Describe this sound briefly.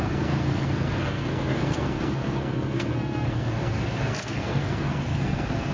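Road traffic: vehicle engines running with a steady low hum, and a few short clicks along the way.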